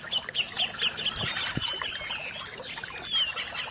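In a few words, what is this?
bulbul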